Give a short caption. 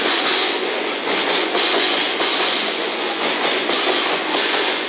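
Container wagons of a freight train rolling past at speed, the wheels clattering over the rails in a loud, steady rush with a repeating beat.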